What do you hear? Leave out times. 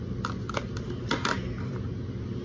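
Light clicks and knocks of plastic sand-kit parts being handled, over a steady low hum.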